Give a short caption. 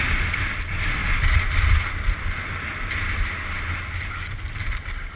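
Mountain bike riding fast down a dirt downhill trail, heard from a helmet-mounted camera.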